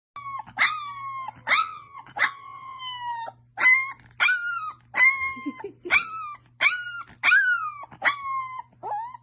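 Puppy howling in about a dozen short, high-pitched cries, one after another, each starting sharply and sliding slightly down in pitch.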